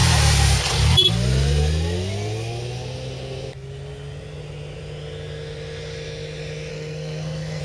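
Motorcycle engine revving as it pulls away, pitch rising through the gears, then fading as it recedes; a brief sharp sound comes about half a second in. After a cut midway, a motorcycle engine is heard at a distance, running steadily and growing slowly louder as it approaches.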